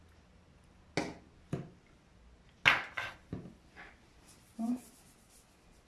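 Several sharp clicks and knocks of small plastic colour bottles and a plastic mixing palette being handled on a tabletop, the loudest about three seconds in.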